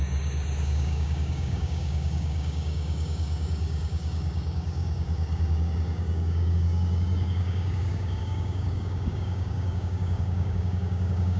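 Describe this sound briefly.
Freight cars rolling past with a steady clickety-clack of wheels on the rails.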